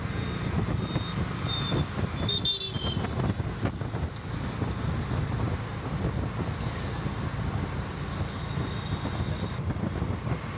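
Road traffic noise heard from a moving vehicle on a city street: a steady low rumble of engines and tyres, with a few short high-pitched toots about a half to two and a half seconds in.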